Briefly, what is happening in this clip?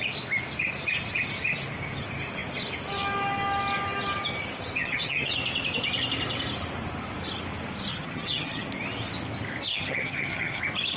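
Small birds chirping and calling over faint rural background noise.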